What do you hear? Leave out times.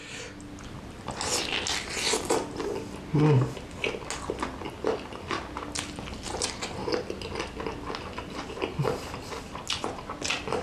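Close-miked chewing of a mouthful of beef meatball, noodles and whole green bird's-eye chilies: wet mouth clicks and crisp crunching.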